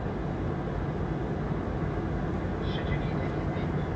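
Steady cabin noise of a Boeing 717 in flight: the rush of air past the fuselage mixed with the drone of its two rear-mounted turbofan engines.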